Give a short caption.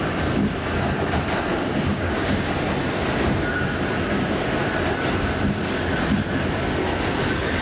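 R68 subway car running at speed through a tunnel, heard from inside the car: a steady, loud noise of wheels on the rails and the car in motion.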